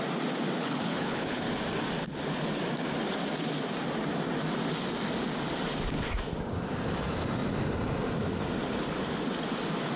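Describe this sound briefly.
Campfire burning: a steady rush with a few sharp pops. Wind rumbles on the microphone at times.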